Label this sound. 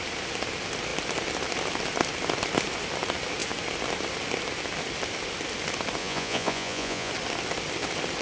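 rain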